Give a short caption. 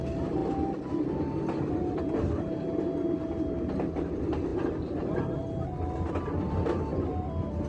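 Passenger train running, heard from an open carriage window: a steady rumble with repeated clacks of the wheels over rail joints, and a thin high squeal that holds and jumps between a few pitches.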